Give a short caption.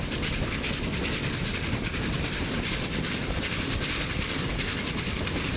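PKP Ol49 class steam locomotive running at speed, heard from the cab: a loud, steady din of the engine working and wheels clattering on the rails, with a fast, even run of beats.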